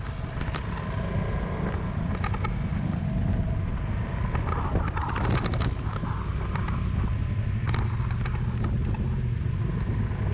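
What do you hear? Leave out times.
Wind buffeting the microphone over a steady low rumble, with scattered rattling and crunching from riding along a gravel dirt road.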